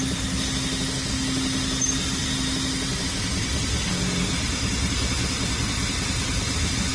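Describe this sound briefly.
3D printer printing.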